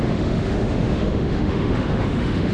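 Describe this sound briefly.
Sport motorcycle riding at highway speed: loud wind rush over the microphone with the engine's steady note underneath.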